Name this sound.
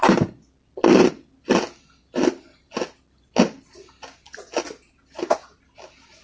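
chewing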